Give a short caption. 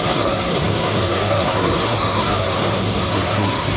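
Milking robot running with a steady mechanical hum and hiss as its arm brings the teat cups in under a cow.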